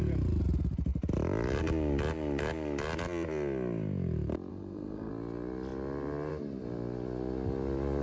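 Bajaj Pulsar NS200's single-cylinder engine through an aftermarket Akrapovic exhaust, revved repeatedly at a standstill, the pitch sweeping up and down with each blip of the throttle. After an abrupt cut about four seconds in, it runs steadily under way, its note rising and getting louder near the end as the bike comes closer.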